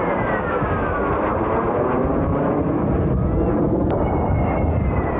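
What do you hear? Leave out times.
Jet aircraft flying past overhead over a steady roar.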